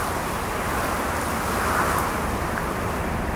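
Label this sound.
ambient noise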